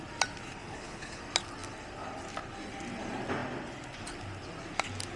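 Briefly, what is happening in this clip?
Wooden rice paddle stirring and scraping cooked rice in a metal kamameshi pot, knocking against the pot with a few sharp clicks.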